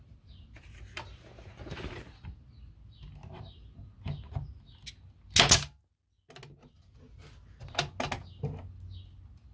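A RIDGID 18-gauge pneumatic brad nailer firing with one loud, sharp shot about five and a half seconds in. Lighter clicks and knocks come before it and a couple of seconds after.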